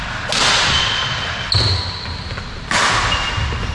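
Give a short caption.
Badminton doubles rally on a wooden sports-hall floor: repeated sharp racket hits on the shuttlecock, thudding footfalls and short high squeaks of court shoes.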